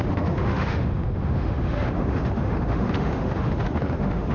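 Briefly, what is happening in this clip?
Heavy wind noise buffeting the microphone of a camera mounted on a moving motorcycle, loud and steady throughout.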